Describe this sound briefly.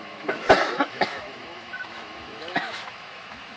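A murmur of voices in a gathering, broken by a handful of short, sharp sounds.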